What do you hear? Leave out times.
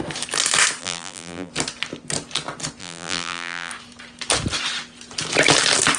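Clear crunchy slime packed with clear and teal plastic pieces being worked by hand.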